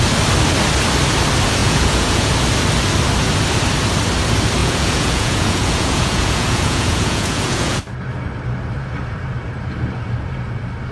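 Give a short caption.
Typhoon-force wind and driving rain, a loud, steady rush of noise.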